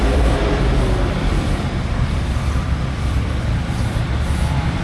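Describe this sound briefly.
Road traffic: motor vehicle engines running close by, a steady low rumble.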